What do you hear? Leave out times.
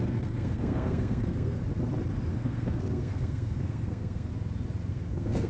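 Steady low rumble of a vehicle moving at speed, heard with the phone held out beside its side.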